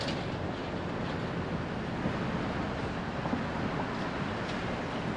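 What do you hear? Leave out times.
Car being driven: a steady low engine and tyre rumble with a few short clicks or knocks.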